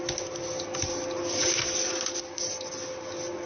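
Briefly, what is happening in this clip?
A paper instruction sheet rustling and rubbing under hands as it is pressed flat and read, in irregular brushes over a steady background hum.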